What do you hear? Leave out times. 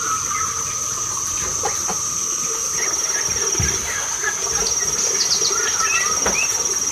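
Steady high-pitched drone of insects.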